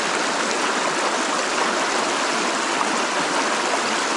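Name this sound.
stream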